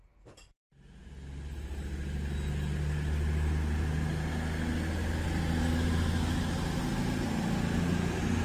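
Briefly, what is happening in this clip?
CrossCountry Voyager diesel multiple unit running past, its underfloor diesel engines giving a steady low drone under a thin high whine that rises in pitch.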